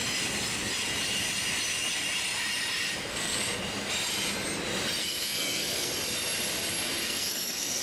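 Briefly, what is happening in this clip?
Double-stack intermodal container train rolling past on a curve: a steady rumble of steel wheels on rail, with long high-pitched squeals from the wheel flanges that hold steady tones and shift pitch now and then.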